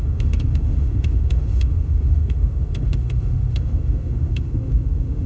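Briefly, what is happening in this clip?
Motor vehicle running: a steady low rumble with a drone that drops out and comes back, and scattered light clicks and rattles.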